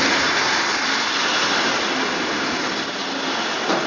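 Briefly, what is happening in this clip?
Freight train wagons carrying containers and tank containers rolling past close by: a steady rumble of wheels on rail.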